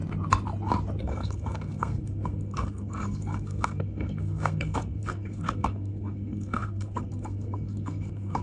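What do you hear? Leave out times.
Close-up crunching and chewing of chunks of eating chalk, with many irregular sharp crunches as the pieces are bitten and ground, over a steady low hum.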